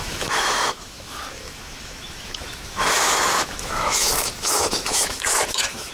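A metal fork twirling spaghetti and scraping against a cast-iron skillet, with several short breathy noises in the second half.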